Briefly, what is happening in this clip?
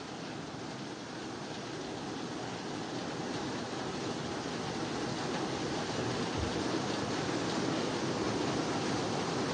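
Flash-flood water rushing down a street in a fast, churning torrent: a steady rushing noise that grows gradually louder.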